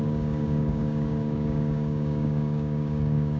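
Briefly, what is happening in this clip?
Small outboard motor on an inflatable boat running at low throttle.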